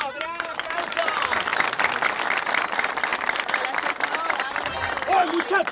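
Studio audience applauding, many hands clapping at once, with a voice calling out at the start and again near the end.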